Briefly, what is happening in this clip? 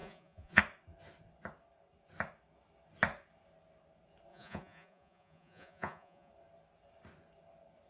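Kitchen knife slicing tomatoes on a wooden cutting board.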